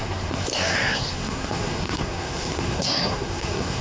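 Soft whispering close to the microphone, two short breathy phrases about a second apart, with a few faint clicks.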